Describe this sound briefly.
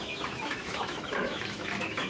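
Chickens clucking in their pens.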